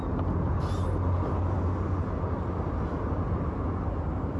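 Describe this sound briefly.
Diesel city buses passing and pulling away along a busy road, with a steady low engine rumble over traffic noise. The sound changes abruptly several times.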